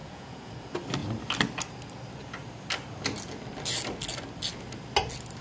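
Scattered sharp clicks and light clatter of small fasteners being worked off by hand at the top of a car's front strut tower, about a dozen irregular knocks.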